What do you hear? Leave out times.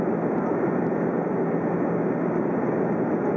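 Airbus A330 cabin noise in flight: a steady roar of the jet engines and airflow heard through the cabin wall.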